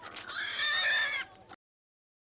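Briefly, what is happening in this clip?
A domestic pig squealing as several men grip it and hold it down.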